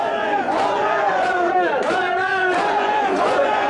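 Mikoshi bearers shouting a chant together as a crowd, with sharp wooden claps of hyoshigi clappers struck now and then over the voices.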